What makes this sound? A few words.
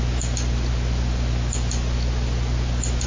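computer mouse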